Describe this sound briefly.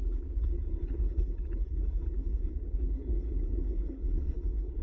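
Steady rumble of wind buffeting and road vibration picked up by a handlebar-mounted camera on a bicycle rolling over pavement.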